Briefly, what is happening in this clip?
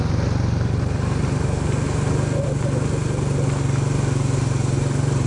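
Motorcycle engine running steadily at low speed along a rough dirt track, its pulsing hum easing briefly a few times.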